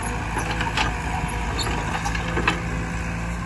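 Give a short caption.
Caterpillar crawler excavator's diesel engine running steadily as the machine digs, with scattered knocks and scrapes of the bucket and soil clods.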